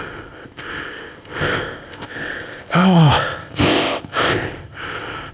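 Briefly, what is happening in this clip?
A person breathing hard in quick, heavy breaths.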